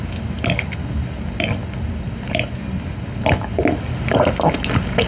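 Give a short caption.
Sips and swallows of white wine from a glass, heard up close.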